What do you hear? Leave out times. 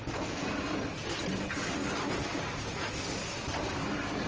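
LH 200 square-bottle screen printing machine running: a steady mechanical clatter and hum.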